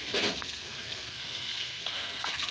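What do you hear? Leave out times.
Hailstorm: a steady hiss of rain and water with scattered sharp ticks of hailstones and drops landing.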